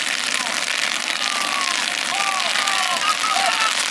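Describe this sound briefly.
Rain pattering close to the microphone, a dense steady crackle, with distant shouts and calls from players.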